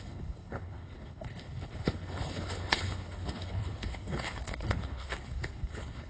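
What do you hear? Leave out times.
Scattered clicks and rustling from people moving about on foot, with faint voices at times under a low steady hum.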